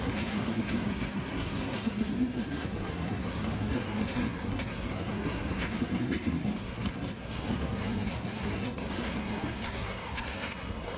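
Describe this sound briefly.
Passenger train coaches rolling past on the tracks: a steady wheel rumble with irregular clickety-clack as the wheels cross rail joints.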